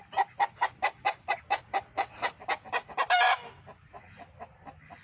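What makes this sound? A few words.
chicken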